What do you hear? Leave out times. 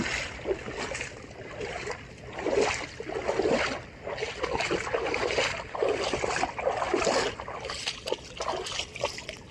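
Feet splashing and sloshing through shallow water as two people wade, in uneven steps, with water trickling.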